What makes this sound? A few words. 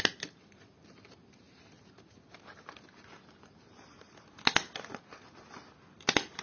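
stapler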